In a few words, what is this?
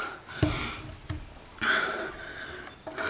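breathing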